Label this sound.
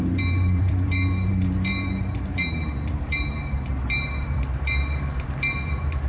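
crossing bell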